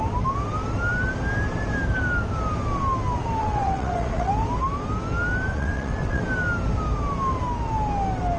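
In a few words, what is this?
fire engine siren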